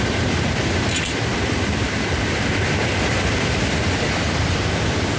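Steady rushing of river water and falls, an even hiss. Two brief knocks near the start, one right at the beginning and one about a second in.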